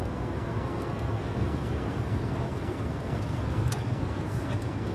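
Cabin noise of a BMW 760 at autobahn speed: a steady low drone from its V12 engine, held in fifth gear in manual mode, mixed with tyre and wind noise.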